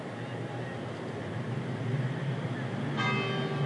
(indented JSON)
{
  "title": "Attic of 6 Place Sainte-Croix, Angers, France - (594 ORTF) Catherdal bells",
  "date": "2019-08-19 19:00:00",
  "description": "Bells of the Cathedral recorded from an attic of a tenement house.\nRecorded with ORTF setup of Sony PCM D-100",
  "latitude": "47.47",
  "longitude": "-0.55",
  "altitude": "48",
  "timezone": "Europe/Paris"
}